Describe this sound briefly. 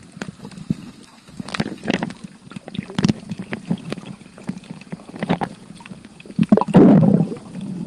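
Muffled underwater rumbling and sloshing picked up by a phone held below the surface while snorkelling, with irregular knocks and surges of water and handling noise.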